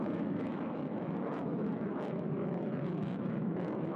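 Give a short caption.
Twin Klimov RD-33 turbofans of a Mikoyan MiG-29 fighter in a low pass and steep climb.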